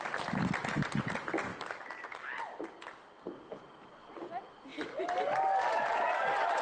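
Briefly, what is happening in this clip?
Audience applauding with shouts and whoops.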